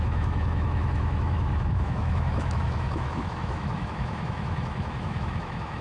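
2020 Ford F-450 dual-rear-wheel pickup's engine idling, a steady low hum that drops a little about one and a half seconds in.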